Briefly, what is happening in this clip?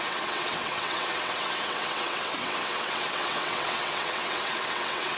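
Colchester Triumph 2000 lathe running steadily with its chuck spinning, a constant gear-driven whine with several fixed tones over a mechanical hum.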